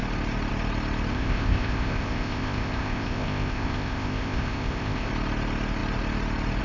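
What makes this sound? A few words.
motorcycle engine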